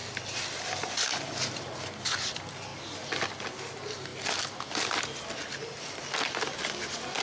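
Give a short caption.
Digging a planting hole in potting soil in a planter bag: a series of irregular scraping, crunching strokes.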